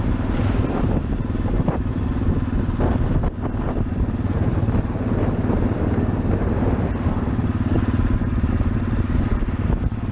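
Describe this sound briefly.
Yamaha Ténéré 600's single-cylinder engine running at a steady cruising speed, with wind and road rumble.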